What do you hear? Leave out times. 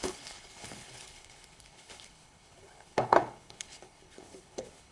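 Paper shopping bag and plastic packaging rustling and crinkling in irregular bursts as purchases are unpacked, with scattered light clicks and knocks of clear plastic lidded boxes being handled and pulled apart.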